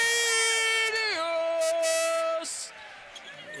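A man's voice drawing out an excited call on two long held notes. The second note steps lower about a second in, and the call breaks off after about two and a half seconds.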